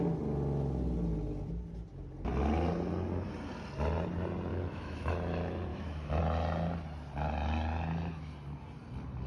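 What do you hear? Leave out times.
Heavy diesel semi-truck engine heard from inside the cab, pulling hard and dropping back in pitch again and again as the driver shifts the manual transmission up through the gears.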